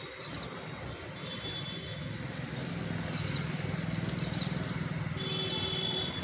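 Low engine rumble of passing motor traffic that swells about two and a half seconds in and holds, with faint high-pitched tones over it.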